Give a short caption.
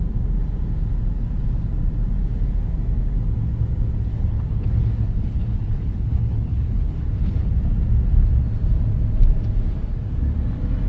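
Car driving on suburban streets: a steady low rumble of engine and tyre road noise, with a couple of brief louder moments.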